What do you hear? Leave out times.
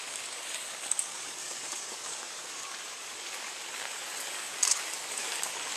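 Knobby mountain-bike tyres of a steady stream of riders crackling and hissing over a gravel road, swelling as groups pass close.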